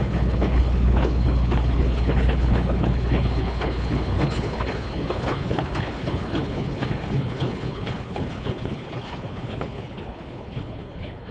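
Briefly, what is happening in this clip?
A 1920 Baldwin 0-6-0 steam locomotive running, with steady exhaust chuffing and rail clatter.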